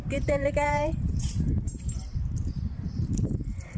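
Steady wind rumble on a phone microphone, with keys jangling in a hand and a short voice sound about half a second in.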